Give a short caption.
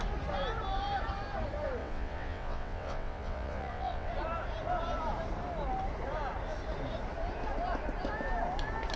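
Voices of players and people around a football field calling and talking at a distance, several at once in short scattered bursts, over a steady low rumble.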